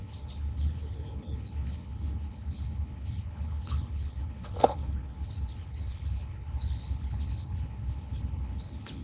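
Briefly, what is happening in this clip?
Open-air ambience.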